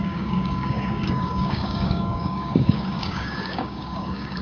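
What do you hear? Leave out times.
Remote-controlled carp bait boat running out across open water: a thin steady motor tone over a low rumble and water sounds.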